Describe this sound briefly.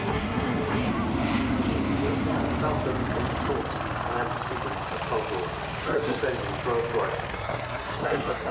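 Avro Vulcan bomber's four Olympus turbojets at full power on the takeoff roll and climb-out: a continuous loud jet roar.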